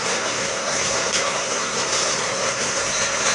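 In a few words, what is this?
toy motor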